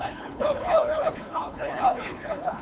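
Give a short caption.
Players and onlookers at a football match shouting and calling to each other during open play, in short bursts from several voices.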